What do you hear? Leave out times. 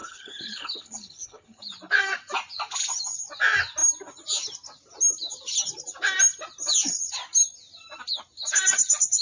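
Blue-crowned hanging parrots giving short, shrill, high-pitched chirps over and over, mixed with hens clucking and a rooster crowing.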